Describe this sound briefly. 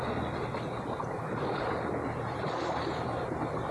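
Shallow seawater sloshing and churning around a camera held in the sea, heard muffled from in the water, with irregular surges as small waves move past.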